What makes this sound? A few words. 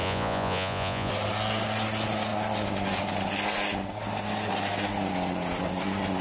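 string trimmer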